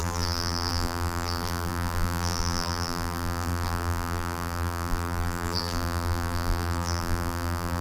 wülfrath, schlupkothen - wuelfrath, schlupkothen
aufnahme auf dem weg um das naturschutzgebiet - hundeauslaufstrecke
project: : resonanzen - neanderland - social ambiences/ listen to the people - in & outdoor nearfield recordings